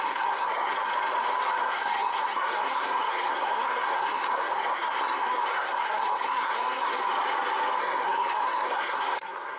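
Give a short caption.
MrRCsound module in a Tamiya Scania RC truck playing a diesel truck engine idling through its small speaker, steady and thin with little bass.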